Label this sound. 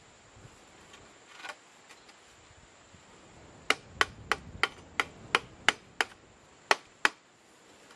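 tool on wood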